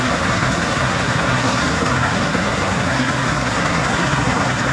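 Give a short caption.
Tracked asphalt paver's diesel engine running steadily at constant speed, with an even low hum.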